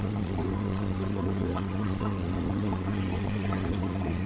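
Steady low hum of aquarium pumps and filters, with a faint watery hiss.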